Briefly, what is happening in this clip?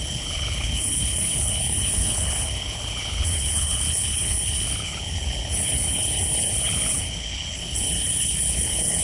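Night insect chorus.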